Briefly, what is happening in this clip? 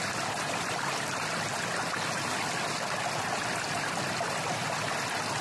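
Stream water running steadily, an even rush with no separate splashes or other events.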